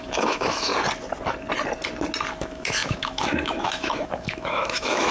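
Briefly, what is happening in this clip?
Close-miked eating of kimchi ramen: wet chewing and crunching clicks throughout.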